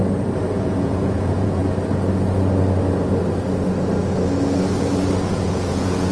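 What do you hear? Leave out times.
The Cessna 406's twin Pratt & Whitney PT6A turboprop engines heard from inside the cockpit: a steady low drone with propeller hum at low approach power.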